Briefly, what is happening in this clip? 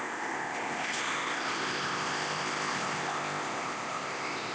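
Jeep Liberty engine idling steadily.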